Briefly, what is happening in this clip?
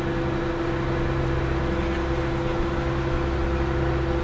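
Open car ferry's diesel engines running steadily under way.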